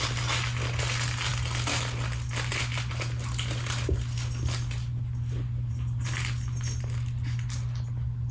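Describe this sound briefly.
A crinkly dog toy rustling and crackling in irregular bursts as a puppy tugs and chews at it.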